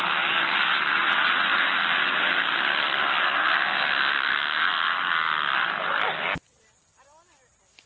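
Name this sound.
dirt bike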